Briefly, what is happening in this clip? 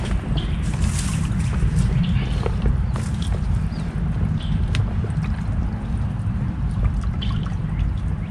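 Waders sloshing and splashing through shallow pond water as a person wades in, with scattered small splashes and clicks.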